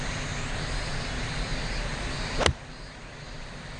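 Steady background hiss, then about two and a half seconds in a single sharp crack of a 6-iron striking a golf ball off the fairway turf.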